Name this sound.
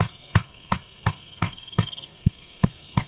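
machete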